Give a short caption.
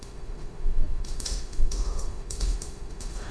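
Computer keyboard being typed on: irregular runs of keystroke clicks with short pauses between them.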